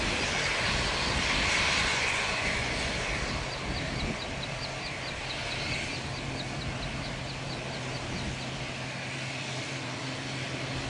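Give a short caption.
ATR 72-600 twin-turboprop airliner's engines and propellers running as it moves along the runway.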